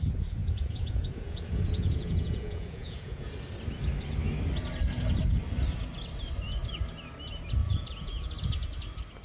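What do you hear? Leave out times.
Mixed chorus of small songbirds chirping, trilling and singing in trees, among them European goldfinches and greenfinches, many short calls overlapping. Underneath, an uneven low rumble of noise on the microphone.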